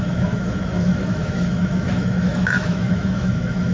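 Steady low mechanical hum of the room, with a single short clink of a utensil against a dish about two and a half seconds in.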